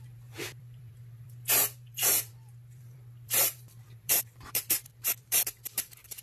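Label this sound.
spray can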